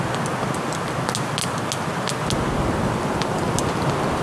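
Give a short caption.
Wood campfire crackling: irregular sharp pops over a soft steady hiss.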